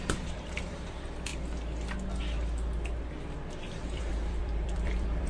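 Marinated chicken pieces being stirred in a wok with a silicone spatula: faint, with scattered light clicks over a low steady hum.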